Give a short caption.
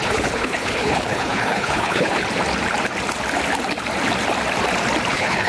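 Shallow mountain stream running over granite boulders in small cascades, heard close to the water as a steady, unbroken splashing.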